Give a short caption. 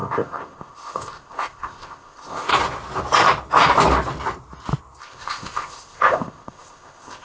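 Dry sticks and branches being handled and snapped, with several sharp cracks.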